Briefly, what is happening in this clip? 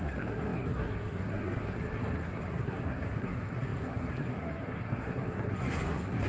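Inside a VDL Citea 12 m city bus under way.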